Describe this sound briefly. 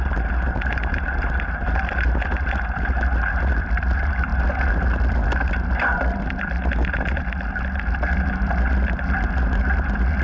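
Steady rumbling noise of a mountain bike rolling along a dirt and gravel trail: knobby tyres on the dirt and the bike's rattle, blended with wind buffeting the camera microphone.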